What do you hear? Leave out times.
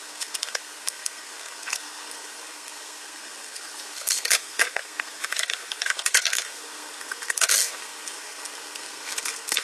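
Light clicks, taps and brief scrapes from pine frame pieces and a small hand tool being handled on a wooden workbench, coming in scattered clusters.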